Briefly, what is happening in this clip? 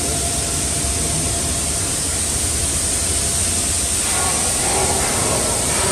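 Steady, even hiss of shipyard background noise inside a ship's hull under construction, with no distinct knocks or events.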